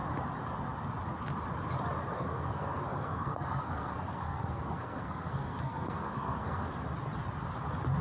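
Road traffic on a rain-wet street: cars running in a slow queue under a steady hiss, with a few faint ticks. A vehicle's engine rumbles louder near the end.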